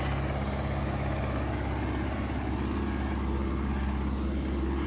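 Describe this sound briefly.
Zetor 7340 Turbo tractor's four-cylinder turbo-diesel engine running steadily while pulling a plough.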